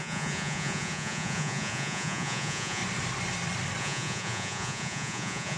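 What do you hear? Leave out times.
Raisin sorting machine running: a steady mechanical hum with an even hiss over it, without a break.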